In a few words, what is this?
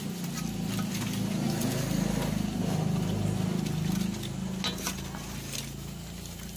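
dishes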